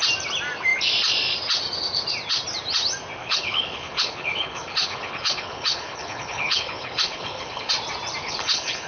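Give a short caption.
Wild songbirds calling and singing.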